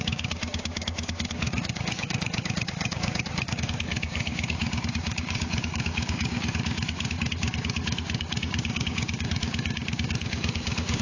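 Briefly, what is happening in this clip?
Yamaha XV250 Virago's small air-cooled V-twin idling steadily through short homemade open drag pipes, the exhaust popping. The owner takes the popping for a lean mixture caused by the freed-up exhaust, to be cured by jetting or the mixture screw.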